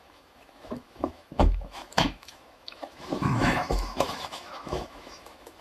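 Soft rustles and a few short knocks and thumps of hands moving against a jacket during sign language, loudest as two thumps about one and a half seconds in, with a brief rustle a little after the middle.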